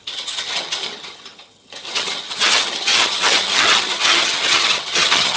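Newspaper rustling and crumpling in a person's hands, a dense crackle that stops briefly about one and a half seconds in and then comes back louder.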